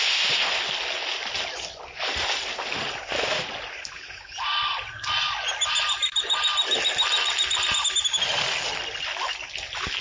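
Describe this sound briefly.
Water splashing and trickling as elephants draw it up and squirt it with their trunks while drinking.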